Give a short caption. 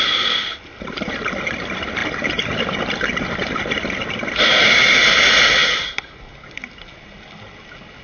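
A scuba diver breathing through a regulator underwater.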